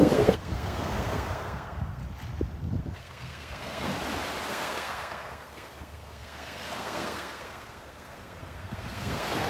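Sea waves washing in slow swells every couple of seconds, with wind buffeting the microphone, loudest in a gust just as it begins.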